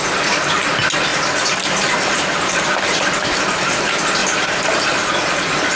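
Baby sucking and gnawing on a piece of mango held to his mouth: faint, scattered wet mouth clicks and smacks over quiet room tone, one a little louder about half a second in.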